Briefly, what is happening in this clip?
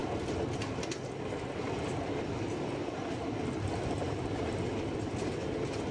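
Narrow-gauge (785 mm) train running steadily along the track: a continuous rumble of wheels on rails, with a few faint clicks from the rail joints.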